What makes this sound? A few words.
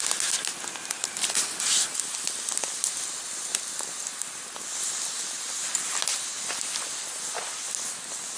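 campfire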